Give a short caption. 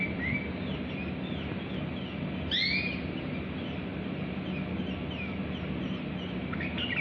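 A caged bulbul calling.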